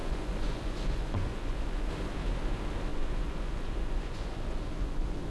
Recorded using two RODE NT1-As, spaced out by about half a meter, pointing at opposite windows.